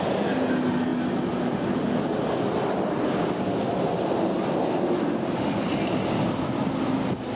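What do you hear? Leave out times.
Heavy road traffic, mostly trucks, passing close by on a bridge roadway: a continuous loud rumble of engines and tyres, with pitches that drift as vehicles go by.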